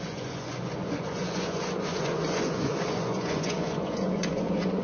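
A man biting and chewing a soft taco wrapped in foil, with a few short crackles about four seconds in. A steady low hum runs underneath, inside a car.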